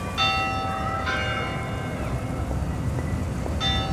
Rotterdam City Hall, Westminster chimes and strikes 4pm (depsite being 2pm)
9 January 2008